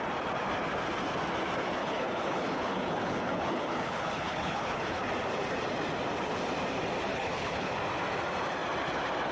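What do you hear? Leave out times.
Freight train of tank wagons and covered wagons rolling past at speed behind a DB electric locomotive.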